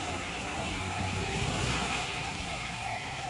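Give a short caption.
A vehicle siren sounding a fast, repeating falling whoop.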